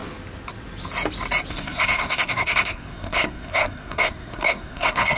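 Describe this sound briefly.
Rasping scrapes of a wooden stick rubbed hard along a wet steel knife blade.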